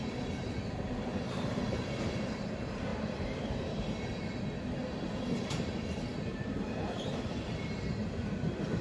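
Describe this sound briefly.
CSX freight train of tank cars and covered hoppers rolling past close by: a steady rumble of steel wheels on the rails, clicking over the rail joints, with a few brief high wheel squeals.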